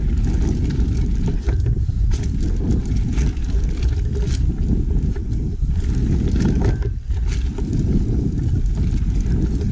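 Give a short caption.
Mountain bike ridden fast down a dirt singletrack: a continuous loud low rumble of wind on the handlebar-mounted camera microphone and tyres on the trail, with frequent short knocks and rattles from the bike over bumps.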